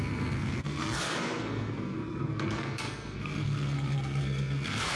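Dodge Challenger SRT Hellcat's supercharged 6.2-litre Hemi V8 running loudly through its exhaust, blipped sharply about a second in and again near the end, with a few short cracks in between.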